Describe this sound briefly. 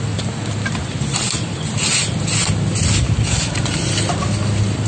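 Scattered sharp clicks and rustling close to the microphone.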